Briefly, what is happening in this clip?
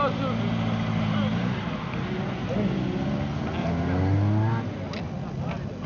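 Car engines running as modified cars drive slowly past one after another, their pitch rising and falling as each one goes by, with voices from a crowd.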